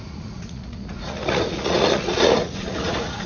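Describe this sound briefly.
Hard plastic toy vehicle, a 1993 G.I. Joe Mudbuster, being handled and turned over on a wooden table.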